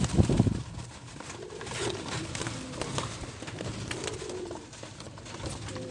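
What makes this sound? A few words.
pigeon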